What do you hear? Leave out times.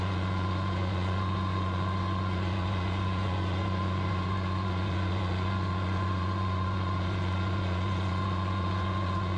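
Oliver 77 tractor's six-cylinder engine running at a steady speed under load, pulling a plow through the soil. The engine note holds constant throughout.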